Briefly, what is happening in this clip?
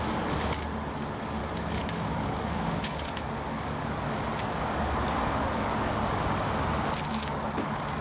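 Keys jangling in irregular clinks while someone walks, over a steady low mechanical hum.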